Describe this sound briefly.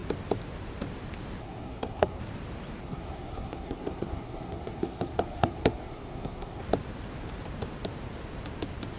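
Great spotted woodpecker pecking at a pine cone wedged in its anvil in a pine trunk: irregular sharp taps in quick clusters with pauses between.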